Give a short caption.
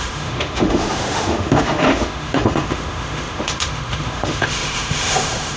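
Trading cards and packs being handled: irregular light clicks and taps with brief rustles.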